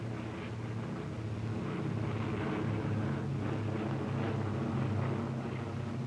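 Propeller aircraft engines of a fighter formation droning steadily, swelling gradually louder as the planes dive.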